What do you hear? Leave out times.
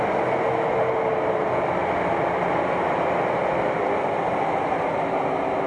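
Nissan Patrol SUV's engine running hard under load as it pushes slowly through deep mud, with tyres churning the mud; a loud, steady noise with a faint held whine through it.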